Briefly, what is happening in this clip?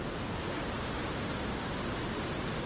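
River white water rushing through a narrow rock gorge, loud and steady.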